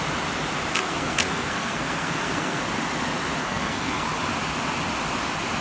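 Steady hiss of a stream running over small rocky drops. About a second in come two light clicks, half a second apart.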